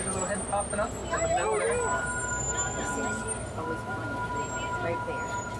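Safari ride truck running at low speed with a low engine rumble, heard from aboard. A steady high whine joins about two seconds in and holds.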